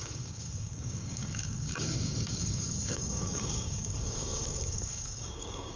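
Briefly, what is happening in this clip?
A metal trowel digging in grassy soil: rustling and scraping, with sharp clicks as the blade strikes stones.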